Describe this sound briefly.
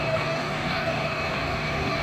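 Steady low hum with an even hiss that does not change.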